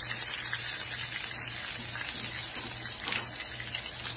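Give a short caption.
Hot oil sizzling steadily in a frying pan as freshly added grated coconut and green chillies fry with fennel seeds, cumin and black pepper.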